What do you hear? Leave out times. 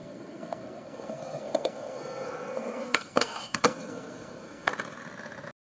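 Skateboard wheels rolling on concrete, growing louder as the board comes closer.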